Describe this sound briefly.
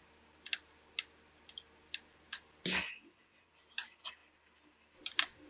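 Small clicks and taps from handling a rocker switch and soldering tools on a workbench.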